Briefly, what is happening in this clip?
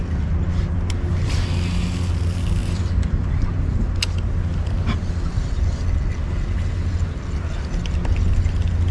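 Boat motor running steadily with a low hum, with a couple of sharp clicks along the way.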